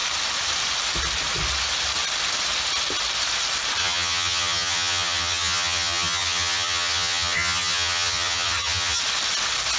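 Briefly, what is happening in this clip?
Prawns, chicken and onion sizzling in a frying pan with soy sauce, a steady hiss. A few short clinks come from a metal spoon knocking the pan as the food is stirred.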